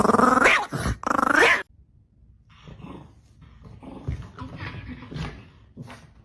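A chihuahua growling loudly while guarding food, rising twice into higher snarls, until it stops about one and a half seconds in. After a short break come fainter, broken growls and snaps from a small dog.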